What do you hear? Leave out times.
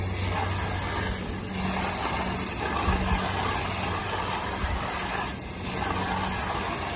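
Handheld sprayer nozzle hissing as it sprays a fine mist of rust-remover chemical, over a faint steady low hum.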